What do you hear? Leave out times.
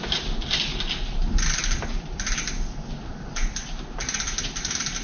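Bicycle chain being threaded through the rear derailleur and drawn around the drivetrain: metal links rattling over the derailleur and sprockets with a ratcheting clicking, in several irregular spells.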